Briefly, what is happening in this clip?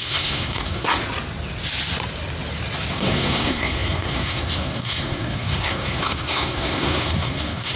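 Dry, crumbly grey cast chunks being crushed and crumbled by hand, with loose powder and grit trickling through the fingers: a steady gritty hiss broken by many irregular small crunches and cracks.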